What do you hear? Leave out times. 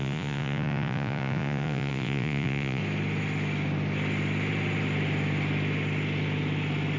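John Deere 5105 tractor's three-cylinder diesel engine running steadily under load, heard from the driver's seat while it pulls a mouldboard plough.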